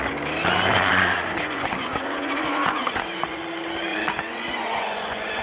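Battery-powered Lego Duplo toy train running along its plastic track: a steady small-motor whine and wheel rattle, with a sharp click about once a second.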